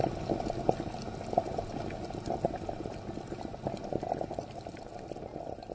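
Water bubbling and gurgling: a dense run of irregular pops and burbles that slowly fades away.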